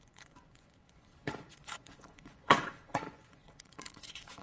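Badminton rackets striking a shuttlecock during a rally: a few sharp hits about a second apart, the loudest a little past halfway.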